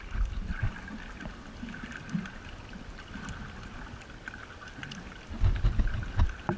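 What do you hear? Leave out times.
Muffled underwater sound picked up by a camera held under the water while snorkelling: a steady dull water hiss, broken by a few sharp clicks and several low thumps.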